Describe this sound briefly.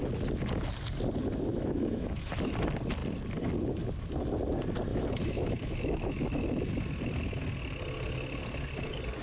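Steady wind rush on an action camera's microphone from riding a mountain bike downhill on dirt singletrack, with frequent rattles and knocks from the bike over bumps.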